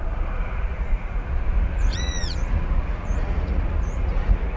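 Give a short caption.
Jet aircraft engine noise with a low rumble.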